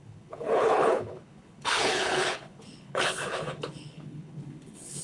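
Handling noise as small parts are picked up off a mat and cleared away: three short rustling rubs, then a softer, higher hiss near the end.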